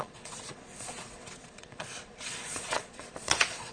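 A page of a hardcover picture book being turned by hand: several faint rustles and flaps of paper.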